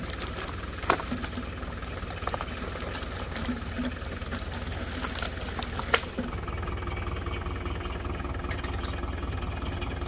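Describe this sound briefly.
Case tractor's engine idling steadily.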